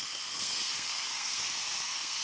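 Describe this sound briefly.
Pere Marquette 1225 Berkshire steam locomotive venting steam from its open cylinder cocks while moving slowly.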